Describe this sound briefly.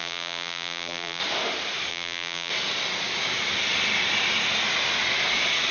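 Pressure washer spraying a jet of water over a car's bodywork, a loud hiss that flickers as the lance sweeps.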